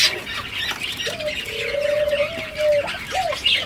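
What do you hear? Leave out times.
A dove cooing several times: long, low coos, each opening with a quick upward slide. Small birds chirp faintly in the background.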